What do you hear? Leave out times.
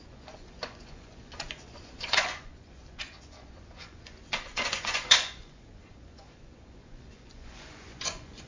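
Small metal screws and nuts clicking and rattling as they are fitted by hand through the bracket on an aluminium tripod leg and the metal accessory tray. Scattered light clicks.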